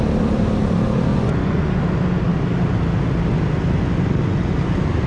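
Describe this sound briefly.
Road traffic: vehicle engines running steadily under a haze of road noise, the sound shifting abruptly several times.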